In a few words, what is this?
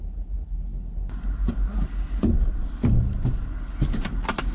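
car door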